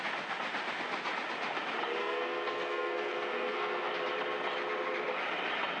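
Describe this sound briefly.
Passenger coaches rolling past on jointed track, wheels rumbling.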